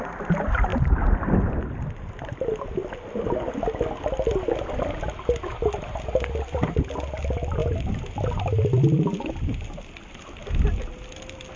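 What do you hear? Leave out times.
Water heard through an underwater action camera: steady churning and gurgling with irregular knocks and thumps, over a faint, steady high whine.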